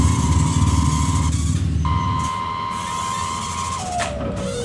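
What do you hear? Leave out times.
Small electric drive motor of a toy RC off-road car whining as it drives across a tiled floor, its pitch rising and falling with the throttle.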